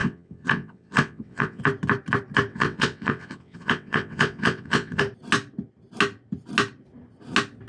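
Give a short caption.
Kitchen knife cutting cucumber and carrot into thin strips on a wooden cutting board.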